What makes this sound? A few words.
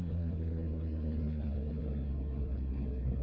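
motorcycle engine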